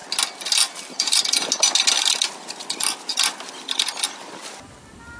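Split firewood sticks dropped and pushed into a rocket stove's square steel feed tube: a quick, irregular run of wooden clatters and knocks against the metal, which stops about four and a half seconds in.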